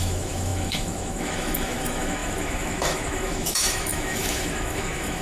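A few separate metal clinks of a spoon against an aluminium kadhai of curry, the loudest about three and a half seconds in.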